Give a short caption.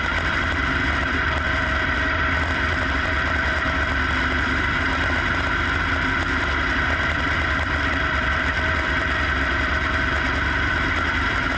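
Quarter midget race car's small single-cylinder engine running steadily at racing speed, heard from on board the car, with little change in pitch through the laps.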